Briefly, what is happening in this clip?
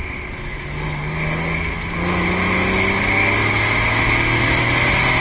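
Ford V8 engine of a Cobra, heard from the open cockpit while the car is driven hard uphill. The engine note climbs in pitch and drops back at each of several gear changes.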